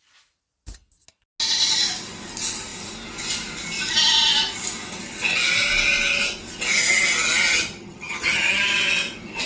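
Sheep bleating, a run of loud calls that cut in abruptly about a second in and follow one another every second or so over background noise.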